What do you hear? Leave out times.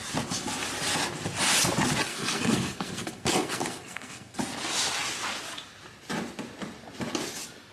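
Packaged parts being handled and set down on a concrete floor: plastic bags crinkling and a cardboard box and other items knocking down, a string of separate clatters and rustles.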